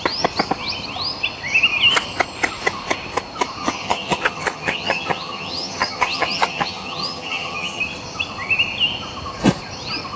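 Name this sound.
bamboo stake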